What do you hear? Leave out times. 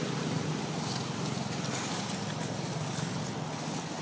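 Steady low outdoor background rumble.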